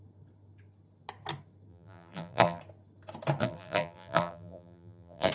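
Hard plastic clicks and knocks from a Dyson vacuum motorhead being handled as its cleaned brush bar is put back and the head is closed up. The clicks are irregular, starting about a second in, with a quick rattling run just before the end.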